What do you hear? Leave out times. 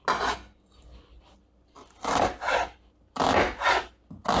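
Kitchen knife cutting a raw onion on a wooden cutting board.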